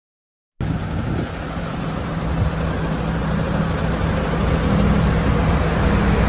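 MAN TGX 26.500 tractor unit's straight-six diesel idling steadily. It cuts in suddenly under a second in and grows slightly louder.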